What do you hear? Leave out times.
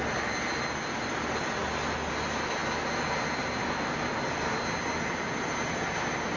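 Forrest Model 236 vertical-blade, traveling-table bandsaw running, its half-inch, 3-teeth-per-inch blade cutting through a plywood cylindrical shell. The noise is loud and steady, with a few faint high tones held over it.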